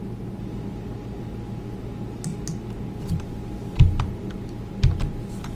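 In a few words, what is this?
keyboard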